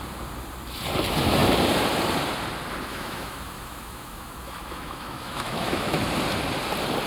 San Juan Playa, Alicante, Spain - (05) Waves at San Juan beach in Alicante
Binaural recording of waves at San Juan beach in Alicante.
recorded with Soundman OKM + Sony D100
posted by Katarzyna Trzeciak
3 November 2016, 13:29